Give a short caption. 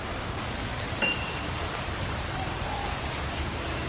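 Steady rain falling, with scattered clicks of individual drops.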